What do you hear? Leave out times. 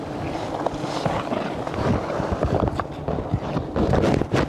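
A disturbed colony of wild honeybees buzzing in a dense, steady drone around their exposed comb, mixed with wind on the microphone.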